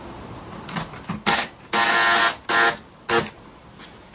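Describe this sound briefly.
Cordless drill/driver driving screws into the sled's wooden frame: a few short blips of the motor.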